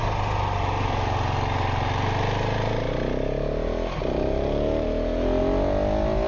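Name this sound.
motorcycle engine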